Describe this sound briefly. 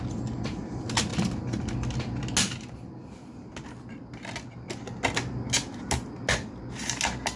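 A plastic CD jewel case and video CDs being handled. An irregular string of sharp plastic clicks and snaps comes as the case is worked open and the discs are unclipped from the hub and pressed back in, with a few louder snaps among them.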